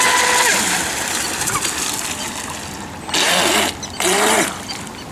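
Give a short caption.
Brushless motor of an RC catamaran speedboat, a Feigao XL 2370kv on a 4S lipo, whining at speed across the water.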